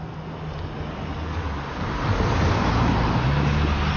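A motor scooter passing close by on the road, its engine hum and tyre noise growing louder over the last couple of seconds as it comes alongside.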